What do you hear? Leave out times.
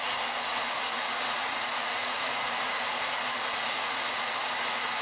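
Handheld electric heat gun running steadily, an even rush of hot air with a faint low hum, as it shrinks solder-seal heat-shrink tubing over spliced wires.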